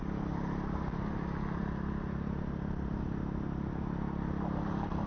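KTM Duke motorcycle's single-cylinder engine running at a steady cruise, with wind and road noise from riding.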